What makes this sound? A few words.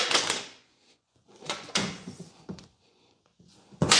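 dropped object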